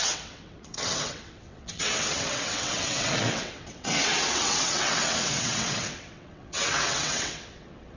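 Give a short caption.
Packing tape being pulled off the roll in about five loud rasping pulls, two of them long and drawn out, as it is wound around a plastic pet travel crate.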